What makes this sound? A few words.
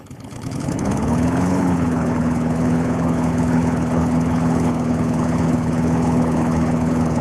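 lawn mower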